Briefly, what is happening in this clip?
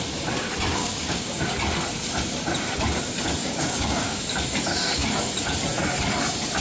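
A refrigerator evaporator fin stacking machine running: a dense clatter of rapid metallic knocks and a constant hiss.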